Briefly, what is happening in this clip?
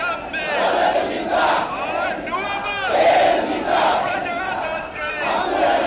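A crowd of protesters chanting slogans together: many voices shouting short phrases one after another.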